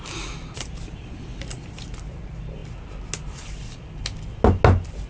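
Trading cards and plastic card holders being handled: faint scattered ticks and rustles, then two sharp clicks close together near the end.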